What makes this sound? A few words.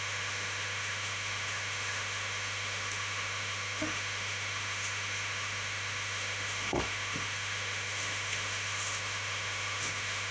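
cork bark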